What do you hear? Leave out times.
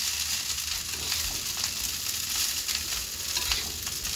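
Fried rice sizzling steadily in a pan on a gas stove while it is stirred with a spatula, with occasional scraping clicks of the spatula against the pan.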